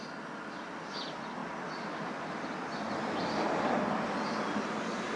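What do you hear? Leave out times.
A steady rushing noise that slowly grows louder.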